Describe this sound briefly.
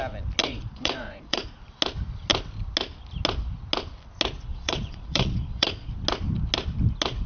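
Hammer striking a hand-held rock drill, chiselling a bolt hole into concrete by hand.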